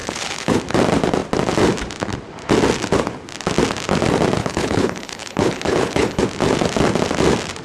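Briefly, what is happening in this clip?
A 100-shot fan-pattern white strobe willow firework cake firing.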